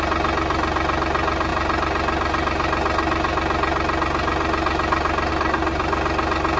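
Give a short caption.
Farm tractor engine running steadily.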